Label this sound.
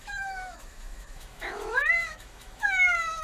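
cat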